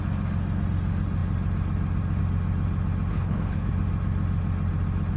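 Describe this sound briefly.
PACCAR diesel engine of a 2010 Peterbilt truck idling steadily and evenly.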